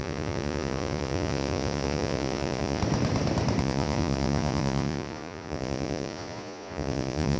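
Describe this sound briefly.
Machine guns on a firing line shooting together in long sustained automatic bursts, a dense continuous rattle of shots.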